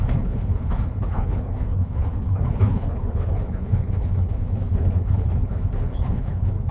Anykščiai, Lithuania, in a train
tourist train stops at the crossroads